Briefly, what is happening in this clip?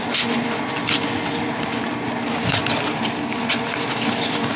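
Sheets of paper rustling and crackling as hands fold, crease and fit together origami units, in an irregular run of small crinkles with a few sharper crackles.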